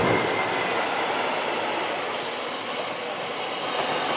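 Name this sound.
freight train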